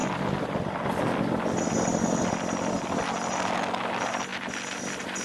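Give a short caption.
Motorcycle engine running on the move, its pitch rising and falling as the bike speeds up and eases off, with wind and road noise from the ride.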